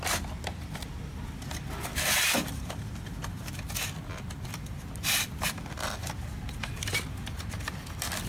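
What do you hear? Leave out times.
Sheets of paper being handled and pushed into place in the plastic paper tray of an HP Color LaserJet M277n printer.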